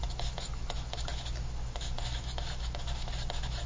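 Pen writing on lined paper: many short, quick scratching strokes as words are written out, over a steady low hum.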